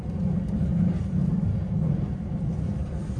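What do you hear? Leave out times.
A commuter train carriage running along the track, heard from inside the car.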